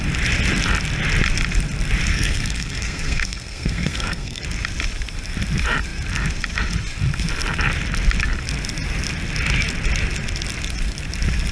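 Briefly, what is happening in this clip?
Skis scraping and hissing over packed snow on a downhill run, with a steady crackle and swells at each turn, heard close from a camera worn by the skier. Wind rumbles on the microphone underneath.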